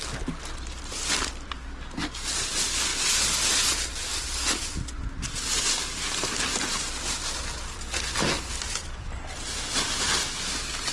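Wind rumbling on a body-worn camera's microphone, with rustling and a few knocks; the sharpest knock comes nearly eight and a half seconds in.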